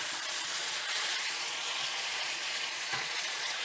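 Beef pieces, onion, tomato and yellow pepper sizzling steadily in a frying pan with soy sauce and vinegar: a stir-fry cooking over high heat.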